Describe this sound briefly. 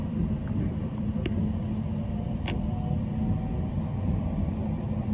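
Inside an electric commuter train pulling out of a station and gathering speed.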